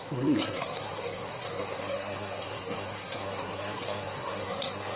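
A steady low hum of room background, with a short pitched vocal sound from a person, like a brief 'hmm', about half a second in, and a light click near the end.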